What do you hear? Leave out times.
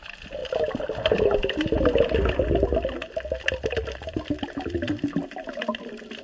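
Underwater sound from a submerged camera: muffled water gurgling.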